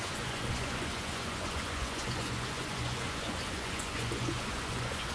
Bogotá, Colombia - Colegio campestre Jaime Garzón
At a rural school farm in the company of a few sheep and a tiny brook.
For better audio quality and other soundfield recordings visit
José Manuel Páez M.